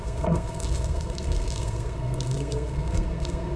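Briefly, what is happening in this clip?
Fork and spoon twirling saucy spaghetti close to a microphone.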